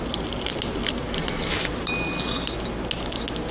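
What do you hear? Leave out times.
Soft squishing of whipped cream pressed through a piping bag's metal tip, with many scattered light clicks and taps of the tip and metal flower nail being handled, over a steady low hum.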